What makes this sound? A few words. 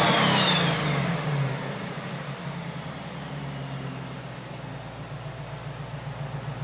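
car engine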